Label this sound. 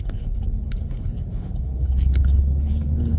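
car interior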